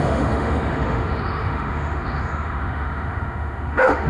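A single short, loud animal call about three and a half seconds in, over steady low background noise, with a few faint bird chirps earlier on.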